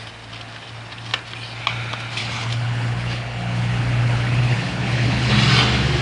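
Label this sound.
hum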